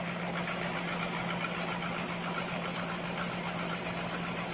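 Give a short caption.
Sawmill machinery running with a steady, unchanging hum and a strong constant low tone.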